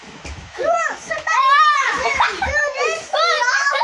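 Children's high-pitched yelling and shrieks during rough play-fighting, loudest from about one and a half seconds in, with a few dull thumps in the first second.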